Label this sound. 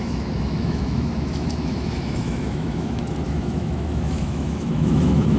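car engine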